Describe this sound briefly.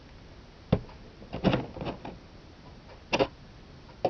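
Clear plastic display-case cover being handled and lifted off a model aircraft.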